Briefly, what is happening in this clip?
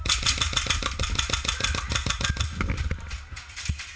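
Airsoft electric rifles firing rapid full-auto strings.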